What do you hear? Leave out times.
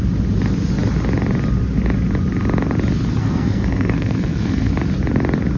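Kitten purring steadily while being stroked: a continuous low, fast-pulsing rumble close to the microphone.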